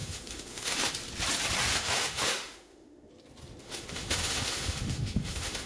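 Clear plastic zip-top bag crinkling and rustling as gloved hands handle it, with two sharper crackles about two seconds in and a short pause about halfway through.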